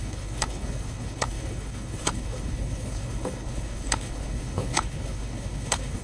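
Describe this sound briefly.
Computer mouse button clicking.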